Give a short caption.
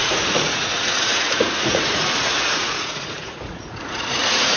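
Dry feed pellets pouring from a plastic bucket into a feed trough.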